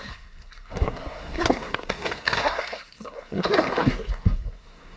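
Water splashing in several bursts as a hooked bass thrashes at the surface beside the boat.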